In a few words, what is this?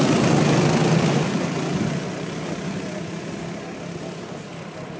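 go-kart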